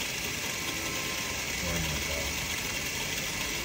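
Bolex 16mm film camera running, its clockwork drive whirring steadily with a fast, even ticking as film is pulled through the gate.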